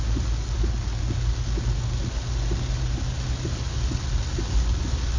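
Inside a moving car in heavy rain: a steady low rumble of the engine and tyres on the wet road, with rain hitting the windscreen and roof as an even hiss and faint scattered ticks.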